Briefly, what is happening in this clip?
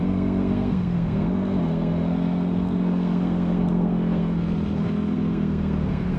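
Yamaha YZ250 two-stroke dirt bike engine running while ridden.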